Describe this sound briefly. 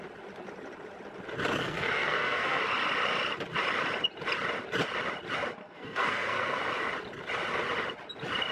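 Drill press spinning an adjustable circle cutter that scrapes a round hole into a fibreboard panel, a rough, grinding cutting noise.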